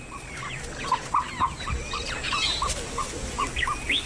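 Ostrich chicks peeping: a steady run of short, same-pitched peeps, about three a second, with higher chirps scattered among them.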